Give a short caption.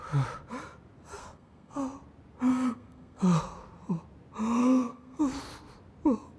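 A person's voice making a string of over a dozen short, wordless breathy gasps and brief sighs, some with a quick falling pitch, spaced out with small pauses between them.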